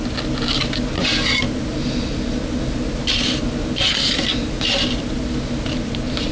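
Polystyrene foam being shaved and handled with a utility-knife blade: short scraping, crackling strokes, a cluster about half a second in and another from about three to four and a half seconds in.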